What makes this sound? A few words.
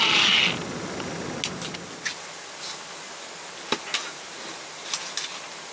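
electric screwdriver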